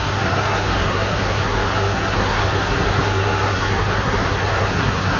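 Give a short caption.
Steady low machine hum with an even rushing noise from the bakery's oven and its equipment. A few light taps and slaps come later on as dough is handled on the wooden peel.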